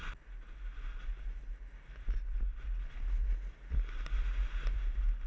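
Heavy wind buffeting on a helmet-mounted camera's microphone while riding fast over a dirt track, with a few sharp knocks from the bike hitting bumps.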